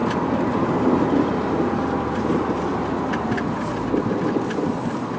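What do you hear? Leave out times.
Steady engine and road noise heard inside the cabin of a Mini towing an Airstream travel trailer.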